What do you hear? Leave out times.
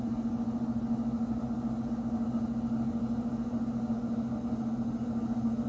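A steady low hum with no change in pitch or level.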